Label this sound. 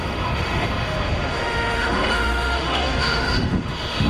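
car horn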